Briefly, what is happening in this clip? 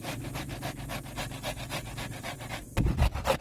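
Fresh tomatoes being grated on a stainless steel box grater: quick, rhythmic rasping strokes in runs, with brief pauses between them.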